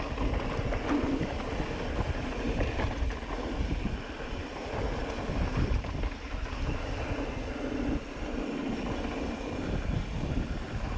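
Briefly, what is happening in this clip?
Mountain bike riding fast down a rough dirt trail: constant wind rumble on the camera's microphone, with tyres and frame rattling and knocking over rocks and bumps.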